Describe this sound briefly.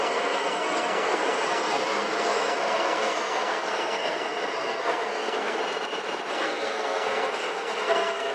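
Ride noise inside a MAN NG 313 articulated city bus on the move: a steady drive and rolling noise.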